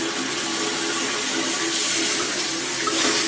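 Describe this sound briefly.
Water from a bathroom sink tap running in a steady stream and splashing into a basin partly filled with water.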